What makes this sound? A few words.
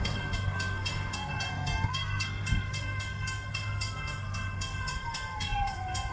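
crossing bell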